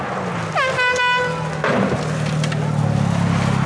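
A horn sounds in about three short blasts, its pitch dropping as the first one starts, followed by a single sharp crack. Then a rally car's engine grows steadily louder as the car approaches on the gravel stage.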